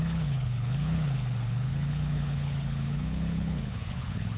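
Polaris RZR side-by-side's engine revving under load as it pulls through a deep mud hole: two quick throttle blips, then revs held higher for about a second and easing off near the end.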